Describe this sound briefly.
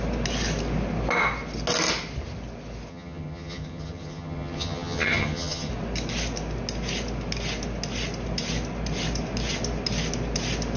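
Vegetable peeler scraping along raw carrots in many short repeated strokes, with a few sharper knocks in between. A steady low hum runs underneath.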